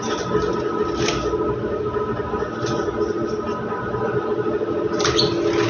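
Caged lovebirds giving a few short, sharp high chirps, the loudest near the end, over a steady hum.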